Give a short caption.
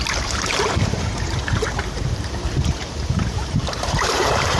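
Small waves lapping onto a sandy, pebbly shore, with little splashes and trickles.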